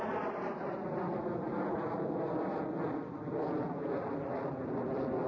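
Jet fighter flying overhead, its engine noise a loud, steady rushing sound that slowly shifts in tone as the aircraft passes.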